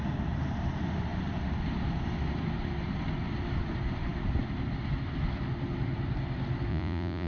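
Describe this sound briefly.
Claas combine harvester running steadily while harvesting: its engine and threshing machinery make a dense, continuous noise.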